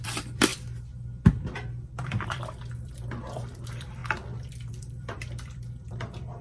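Vegetable soup being stirred in a pan with a plastic spoon: broth sloshing and the spoon scraping and knocking against the pan, with a sharp knock about one and a half seconds in.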